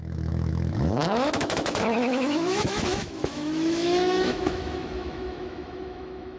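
Car engine revving hard and accelerating through the gears, its pitch climbing three times with sharp cracks early on, then holding and fading away.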